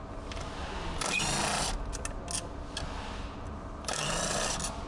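A ratchet working the 10mm bolts that hold an engine control module to its tray: two short bursts of rapid ratcheting about three seconds apart, with a few faint clicks between them.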